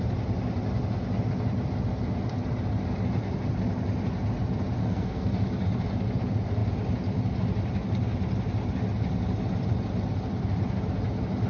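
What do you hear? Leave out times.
Combine harvester running steadily under load while cutting and threshing triticale.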